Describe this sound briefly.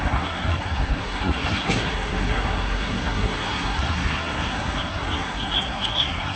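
Wind buffeting the microphone in uneven gusts over the steady rush of a fast, swollen, choppy river.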